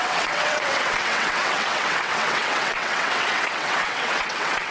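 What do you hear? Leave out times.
A large audience applauding steadily.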